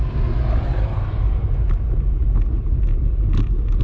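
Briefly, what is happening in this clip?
Wind buffeting the microphone and road noise from a camera on a moving bike, a steady low rumble.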